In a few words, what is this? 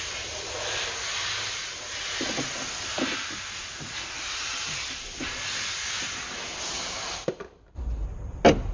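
wiring clips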